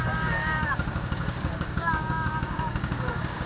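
A low, steady engine-like rumble, with a voice heard faintly above it twice.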